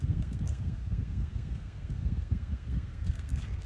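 Low, unsteady rumbling background noise with no pitched sound in it, continuing under the pause in the talk.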